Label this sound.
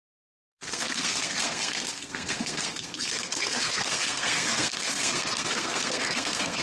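wrapping paper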